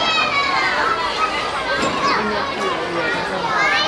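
Many young kindergarten children's voices talking and calling out at once, high voices overlapping.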